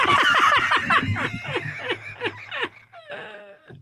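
Men laughing hard: a quick run of short cackles, each dropping in pitch, about five a second, that fades away into a faint wheeze near the end.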